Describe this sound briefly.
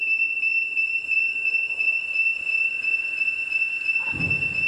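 Automatic cooking machine's buzzer beeping rapidly in a high, steady tone: its prompt to add oil to the wok.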